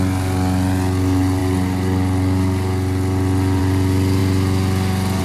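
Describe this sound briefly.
Single-cylinder engine of a gas walk-behind lawn mower running steadily at mowing speed while it is pushed across grass.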